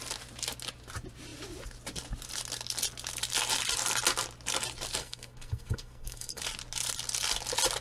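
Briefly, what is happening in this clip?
Foil trading-card packs being torn open and their wrappers crinkled and crumpled by hand, in several irregular spells.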